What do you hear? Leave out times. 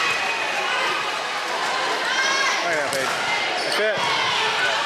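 Busy indoor volleyball hall: many voices of players and spectators talking and calling over one another, with thuds of volleyballs being hit and bouncing on the court.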